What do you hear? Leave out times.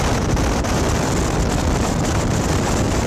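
Ultralight aircraft's engine and propeller running steadily in flight, with heavy wind noise on the microphone.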